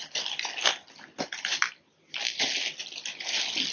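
Packaging crinkling and rustling in irregular bursts as a pair of leggings is pulled out of it by hand, with a brief pause about two seconds in.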